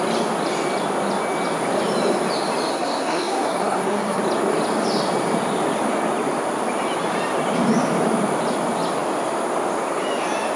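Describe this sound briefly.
Outdoor ambience: a steady background hum, with many short high chirps from small birds scattered through it and a steady high insect drone.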